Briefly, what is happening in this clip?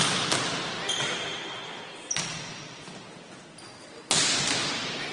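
Volleyballs being hit and bouncing on a hardwood gym floor: about five sharp smacks at uneven intervals, each ringing out in the echo of a large gym, with a few short high squeaks in between.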